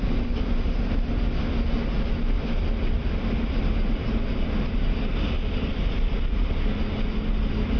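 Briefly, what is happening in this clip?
KSRTC ordinary bus's diesel engine and road noise heard from inside the driver's cabin, running steadily at highway speed with a deep rumble.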